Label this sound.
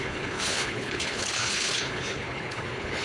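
breath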